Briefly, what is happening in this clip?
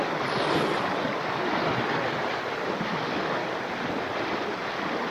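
Steady rush of a swollen mountain river running high after heavy rain: an even, unbroken water noise.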